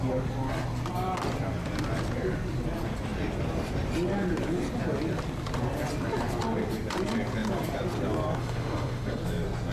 Goss - Grove, Boulder, CO, USA - McGucks